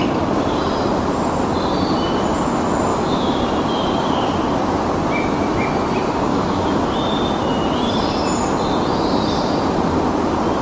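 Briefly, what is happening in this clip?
Woodland ambience with several small birds singing in short, high chirps and phrases.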